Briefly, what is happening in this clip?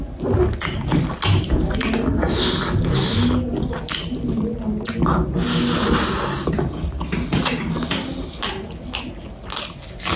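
A person eating rice and curry by hand, chewing with frequent wet smacks and sharp mouth clicks.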